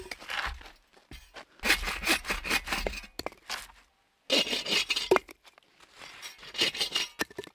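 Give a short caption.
Hand saw cutting through a log in bursts of quick back-and-forth strokes, with short pauses between bursts and a few sharp knocks of wood.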